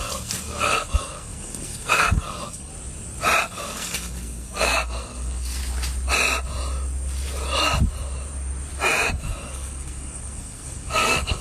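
A man breathing hard through the mouth, a sharp gasping breath roughly every second and a half, over a low rumble.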